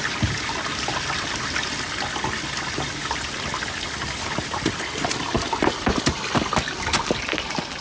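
Grey water from a travel trailer's grey tank draining through a corrugated sewer hose into a dump-station inlet: a steady trickling rush, with scattered sharp ticks from about four and a half seconds in.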